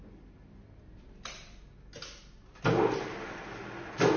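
Four sharp clanks over a faint steady hum; the last two are the loudest and die away over about a second.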